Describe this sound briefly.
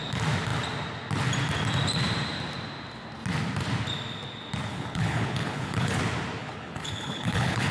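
Volleyballs being slapped by players' hands and bouncing off a wooden gym floor, many irregular thuds overlapping and echoing in a large hall. Short high sneaker squeaks on the court come in now and then.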